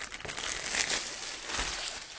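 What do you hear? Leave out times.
Clear plastic bag crinkling as a rolled canvas is slid out of it, a steady stream of fine crackles.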